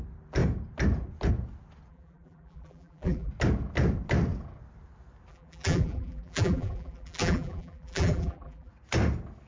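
Hammer striking a scrap-iron rod welded onto a flat metal piece clamped in a bench vise: about fifteen sharp blows in three runs, four, then five quick ones, then six spaced out. It is a strength test of the weld, which holds.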